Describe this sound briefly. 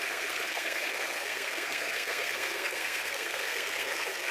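Steady rushing of running water, like a stream, even and unbroken throughout.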